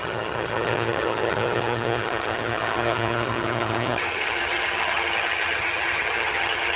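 The Jetson One personal electric multicopter's eight brushless motors and propellers running steadily in a hover, a droning hum of several steady tones. About three and a half seconds in it switches abruptly to a higher, hissier rush of propeller wash, as heard from the pilot's seat.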